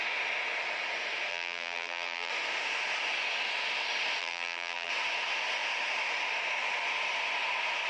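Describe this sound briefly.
Departing jet airliner's engines at takeoff power.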